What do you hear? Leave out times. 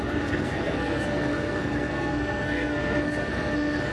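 Nohab diesel locomotive heard from its cab while pulling a heavy freight train: the engine runs steadily with several steady whining tones over the rumble of the wheels on the rails.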